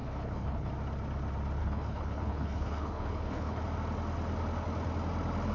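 Cessna 150's four-cylinder Continental O-200 engine running steadily at low power, a deep even hum, shortly before full takeoff power is applied.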